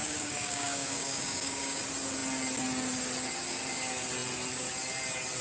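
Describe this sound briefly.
A few light knocks.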